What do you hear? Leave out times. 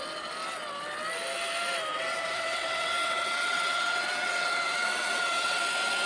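Electric motors and geared drivetrains of several RC scale crawler trucks whining as they drive through a muddy puddle, the pitch wavering with the throttle.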